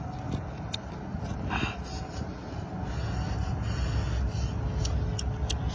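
Instant noodles being slurped and chewed close up, with wet mouth clicks and a few short sucking hisses, over a steady low rumble.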